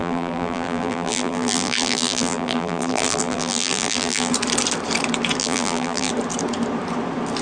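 Foil wrapper of a Magic: The Gathering Alliances booster pack being torn open and crinkled by hand. The sharp crackles start about half a second in, are thickest in the middle and thin out to scattered crinkles near the end.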